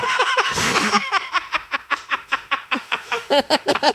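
Men laughing hard together: a high, wavering laugh in the first second or so, then a quick run of breathy laughing.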